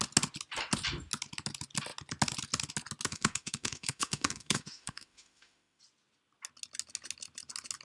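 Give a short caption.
Typing on a computer keyboard: several bursts of rapid key clicks with short silent pauses between them.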